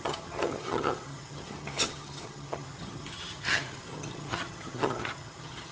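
Light handling noises: a scattering of short soft clicks and taps as plastic cutting plates and paper are moved around a hand-cranked Cuttlebug die-cutting machine, over a faint low hum.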